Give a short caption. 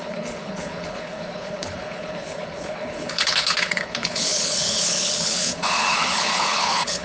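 An aerosol can of spray adhesive is shaken with a quick rattle.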